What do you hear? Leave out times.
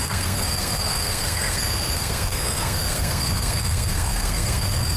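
Steady, high-pitched drone of insects, with a fainter pulsing insect note higher up and a low rumble underneath.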